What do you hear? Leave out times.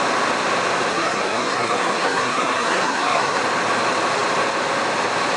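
Heavy machinery running steadily: a constant, unchanging hum and hiss.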